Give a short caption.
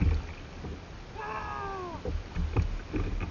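Wind buffeting the microphone and water lapping against the kayak hull at sea.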